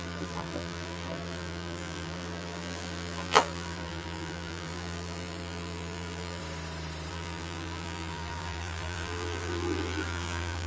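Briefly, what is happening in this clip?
Sumitomo hydraulic excavator's diesel engine running steadily as the machine digs, its hum rising a little under load now and then. A few sharp metal knocks break through.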